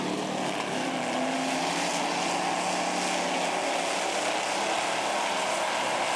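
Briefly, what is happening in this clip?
Several dirt-track super trucks racing, their engines running hard together with overlapping pitches that rise and fall as they circle the track.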